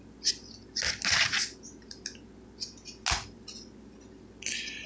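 Hard plastic top-loader card holders clicking and tapping against each other as they are handled and picked from a stack, with a few sharp clacks, the loudest about a second in and again past three seconds, and a short sliding scrape near the end.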